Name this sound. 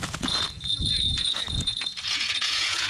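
wind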